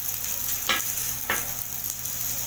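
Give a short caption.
Stuffed snake gourd pieces sizzling as they shallow-fry in a little hot oil in a frying pan.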